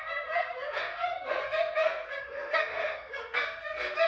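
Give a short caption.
Siberian huskies howling together, several long wavering howls overlapping.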